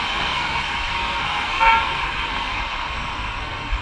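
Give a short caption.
Motorcycle engine running steadily under general traffic noise on a wet city street.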